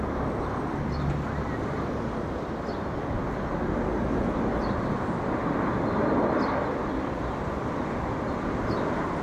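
Boeing 787 airliner on approach passing low overhead with landing gear down: a steady, broad jet rumble that swells slightly about six seconds in.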